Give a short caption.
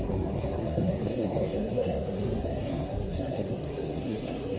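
Wind buffeting a bowsprit-mounted GoPro and water rushing past as the sailing yacht moves through the sea, a dense low rumble.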